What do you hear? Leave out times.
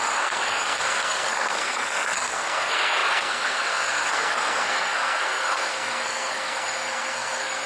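Stick vacuum cleaner running steadily, a rushing of air with a constant whine, as its head is pushed back and forth over a shaggy rug, with scattered clicks and knocks.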